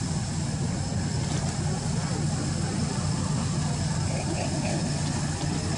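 A vehicle engine idling: a steady, even low drone.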